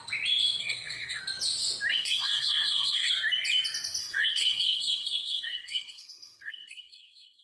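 Caged white-rumped shama (murai batu) singing a fast run of short, high, downward-slurred notes, several a second, that fades out near the end.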